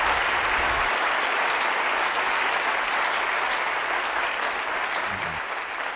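Large audience applauding, a dense steady clapping that gradually dies down.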